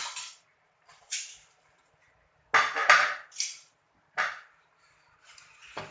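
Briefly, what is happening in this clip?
Metal spatula scraping and knocking against a steel wok while stir-frying noodles, in irregular strokes with short pauses between.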